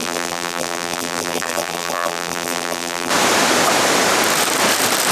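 Steady rushing of a river close by, with a few faint clicks about one and a half seconds in.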